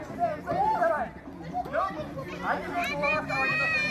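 A group of children's voices chattering and shouting over one another, with one long high-pitched call held near the end.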